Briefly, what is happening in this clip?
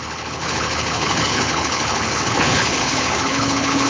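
Iveco side-loading garbage truck's diesel engine running as it moves up to the bins, with a low hum that comes and goes. Three loud hisses of the air brakes sound.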